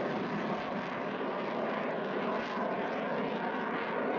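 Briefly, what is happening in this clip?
Jet noise from US Navy EA-18G Growlers' twin F414 turbofan engines, loud and steady as the jets climb and pass overhead.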